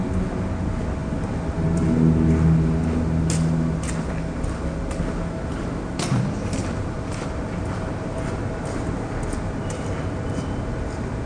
when the evening falls, every day, the dog follows with its barking the church bells.
Pavia, Italy